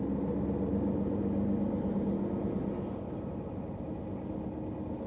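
Mercedes-Benz Citaro facelift city bus's engine idling, a steady low hum that eases off slightly about three seconds in.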